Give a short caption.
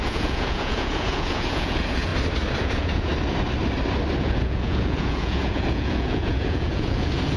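Freight train of autorack cars rolling past close by: a steady rumble and clatter of steel wheels on rail.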